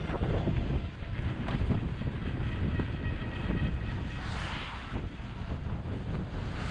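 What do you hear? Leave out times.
Wind buffeting the microphone of an electric chopper scooter riding on a wet road.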